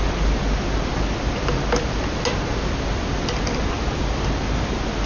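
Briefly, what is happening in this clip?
A handful of faint, sharp clicks at uneven intervals, five or six in all, over a steady low hiss and hum.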